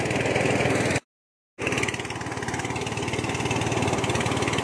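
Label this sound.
engine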